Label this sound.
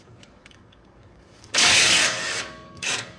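impact wrench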